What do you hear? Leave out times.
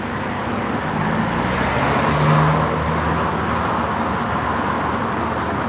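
Road traffic passing on a street.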